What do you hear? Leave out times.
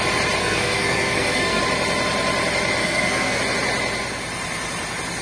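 Heavy engine running steadily.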